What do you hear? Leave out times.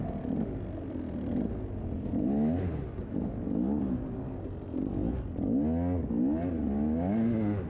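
Off-road vehicle engine revving up and down again and again, its pitch rising and falling with the throttle.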